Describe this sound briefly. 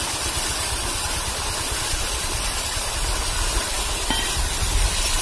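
Groundwater from an artesian well spraying out under its own pressure around a cap held over the pipe outlet: a steady, even spray.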